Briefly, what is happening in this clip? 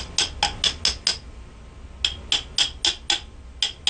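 A hammer tapping a steel pipe used as a seal driver, seating a new propeller-shaft seal in an outboard lower unit's bearing housing.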